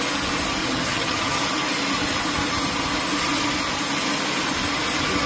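Band sawmill ripping a teak log lengthwise: the blade cutting steadily through the wood under load, a dense, even noise.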